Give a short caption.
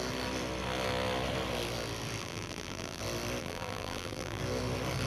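Handheld percussion massage gun running against the leg with a steady motor buzz.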